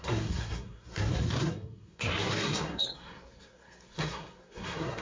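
A steel almirah's metal doors being opened and handled, giving about five separate rattles and scrapes. There is a brief high ring about three seconds in.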